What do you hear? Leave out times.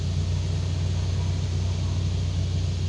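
Steady low hum of automatic car-wash machinery and the car's running engine, heard from inside the closed car cabin, with a faint hiss of spray over it.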